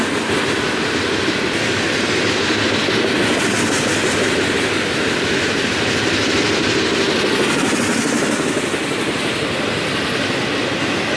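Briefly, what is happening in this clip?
Florida East Coast freight train's cars rolling past: a steady rumble with wheel clatter on the rails.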